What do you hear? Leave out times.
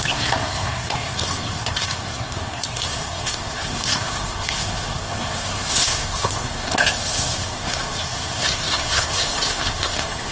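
About half a dozen sharp clicks at irregular intervals.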